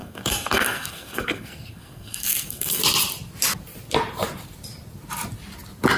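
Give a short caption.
Small plastic cups and containers handled and tipped, dropping foam beads, sprinkles and glitter into a glass dish of slime: a string of short rustles, crinkles and taps.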